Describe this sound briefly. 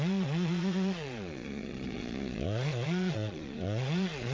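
Stihl chainsaw revved hard in about five bursts at the base of a tree trunk.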